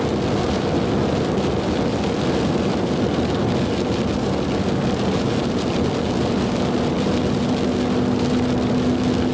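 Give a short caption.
Steady noise of a car driving in a thunderstorm: engine and road hum with rain on the car.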